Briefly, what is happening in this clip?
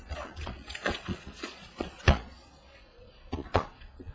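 A 2015 Panini Prizm football hobby box and its card packs being handled on a tabletop: a string of sharp knocks and thuds with rustling in between, a few of the knocks loud.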